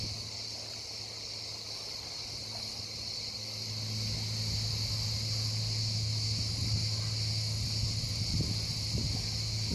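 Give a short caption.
Cicadas buzzing, a constant high drone.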